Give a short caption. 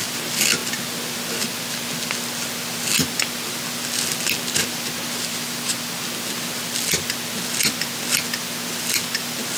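Small scissors snipping through spun deer hair to trim a mouse fly's body.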